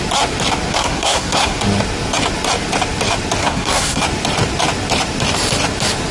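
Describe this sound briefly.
Electrospark deposition coating.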